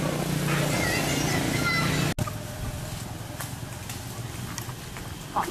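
Outdoor ambience with a steady low hum and a few short high chirps. After an abrupt cut it goes quieter, with faint clicks, and a short run of wavering high-pitched squealing calls starts near the end.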